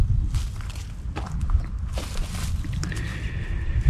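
Soft footsteps moving through a field, with a low, uneven wind rumble on the microphone and a faint high steady tone joining near the end.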